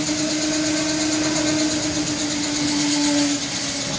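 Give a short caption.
A steady whine from a running 24 V, 1000 W Hummer wind turbine and its wind & solar hybrid controller, wavering slowly up and down in pitch. A rushing noise lies under it and swells a few times.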